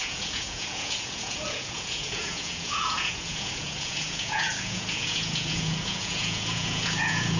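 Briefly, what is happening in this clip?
Steady rain falling, an even hiss.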